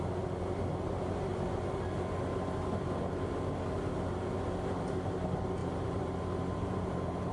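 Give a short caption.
Tobu 8000-series electric train running at a steady speed, heard from inside a MoHa 8850 motor car: an even rumble with steady motor hum and whine, and a few faint clicks from the track.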